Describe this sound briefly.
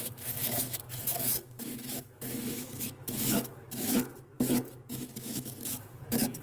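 Kitchen knife blade scraping thick, soft frost from the walls of a freezer compartment in rapid, repeated strokes.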